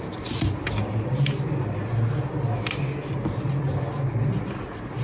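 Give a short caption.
Pen writing on a sheet of creased paper, the tip scratching in short strokes, with a few sharp ticks. A low hum runs underneath.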